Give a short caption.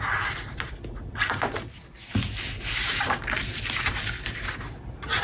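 Tip of a liquid-glue bottle rubbing and scraping across a sheet of patterned cardstock as glue is spread over it, with paper rustling and light taps as the sheets are handled.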